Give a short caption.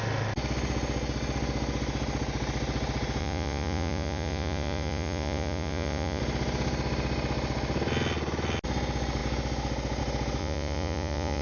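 Kawasaki KLR650's single-cylinder four-stroke engine running steadily under way.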